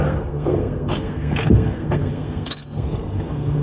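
A few separate metallic clicks and clinks from a 13 mm socket wrench being worked on a bolt. The loudest is a sharp clink with a short ring about two and a half seconds in.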